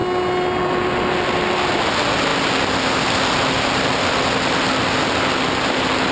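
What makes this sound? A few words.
model airplane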